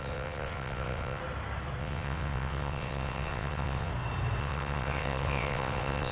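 Electric tram approaching unseen along the line, a low rumble growing slowly louder.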